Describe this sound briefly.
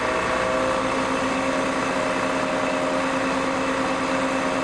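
Engine of the bungee crane idling steadily, a constant hum with a whine that bends slightly in pitch now and then, as the jumper is lowered.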